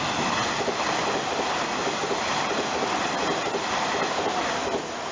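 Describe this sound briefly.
Nishitetsu electric commuter train running past close by on the rails.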